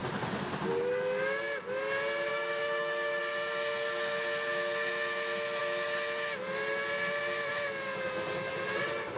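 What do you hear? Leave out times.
Several Shay steam locomotives blowing their steam whistles at once, long overlapping blasts with a few short breaks, some sliding up in pitch as the whistle opens.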